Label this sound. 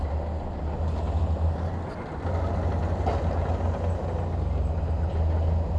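diesel engine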